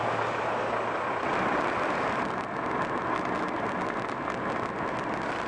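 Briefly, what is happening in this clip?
A car driving along a road.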